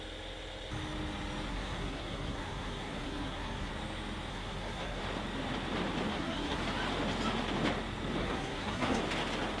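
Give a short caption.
DAF CF truck's diesel engine running up to drive its hydraulic grab crane.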